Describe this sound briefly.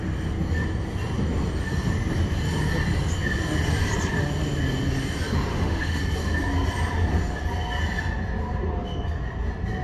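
MBTA Green Line light-rail car heard from inside the cabin while under way: a steady low rumble of wheels on track.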